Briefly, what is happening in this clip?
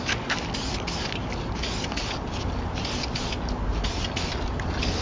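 Aerosol spray can of primer spraying in many short hissing bursts onto a spinning motorcycle wheel, laying a light coat.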